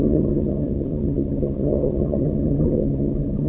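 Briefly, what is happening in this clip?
Muffled low underwater rumble and gurgle picked up by an underwater camera's microphone beneath lake ice, rising and falling unevenly with several dull bumps.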